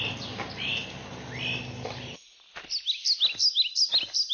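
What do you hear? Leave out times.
Songbirds singing.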